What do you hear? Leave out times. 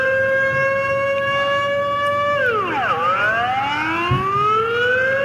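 Outdoor warning siren playing a Dutch air-raid signal as a test, sounding a chord of several tones.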